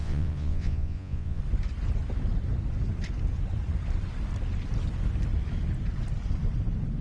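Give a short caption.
Wind buffeting the microphone: a loud, unsteady low rumble, over a breezy estuary with choppy water.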